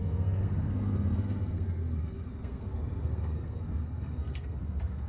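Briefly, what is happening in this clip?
Mack semi truck's diesel engine pulling hard, its revs climbing and dropping several times as the driver floats the 10-speed manual transmission up through the gears without the clutch.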